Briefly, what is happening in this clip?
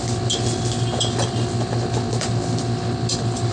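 Gift wrapping paper being handled and unwrapped: scattered short crinkles and crackles.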